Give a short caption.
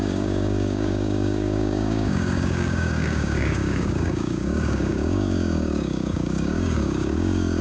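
2006 Honda CRF250R single-cylinder four-stroke dirt bike engine being ridden hard, its pitch rising and falling again and again with the throttle.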